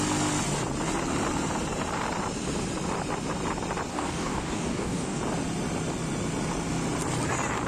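Motorcycle engine running at road speed with wind rushing over the microphone; the engine hum is clearest near the start and again near the end.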